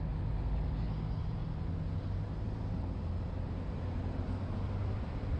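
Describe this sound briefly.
Steady street traffic noise.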